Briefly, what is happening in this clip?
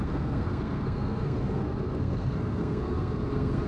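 A car driving on the road: steady, loud tyre and engine noise.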